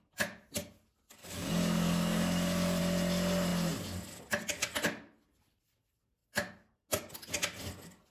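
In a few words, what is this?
sewing machine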